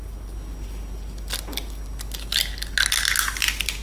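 Hen's eggshell being pried apart by hand, a rapid run of crisp crackles and small snaps of breaking shell that starts about two and a half seconds in.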